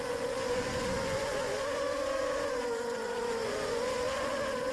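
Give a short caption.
Electric motors and propellers of an FPV racing quadcopter heard from its onboard camera.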